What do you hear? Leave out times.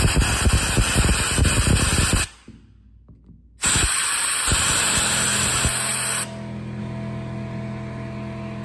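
Compressed air hissing through a Honda CR80 carburetor's jets and passages to clean them out. It comes in blasts.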